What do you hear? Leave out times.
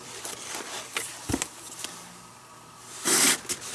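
Leather lace being pulled through the lace holes of a leather catcher's mitt, with rustling and scraping as the mitt is handled and turned over.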